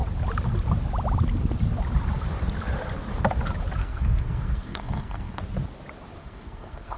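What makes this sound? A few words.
water bottle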